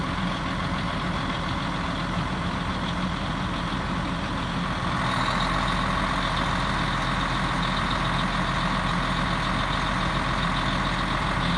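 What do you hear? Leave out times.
A DAF XF lorry's diesel engine runs steadily, driving the hydraulics of its lorry-mounted loader crane as the crane lifts a load.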